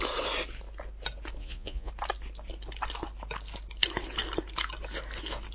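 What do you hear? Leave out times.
Close-miked mukbang eating: wet chewing of glazed grilled eel and spicy instant noodles.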